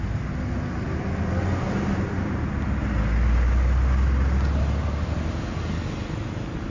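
Road traffic, with a heavy vehicle's low engine rumble passing, loudest about two and a half to four and a half seconds in.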